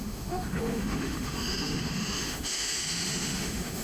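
A dog panting, with a louder hissing burst of noise lasting about a second near the end.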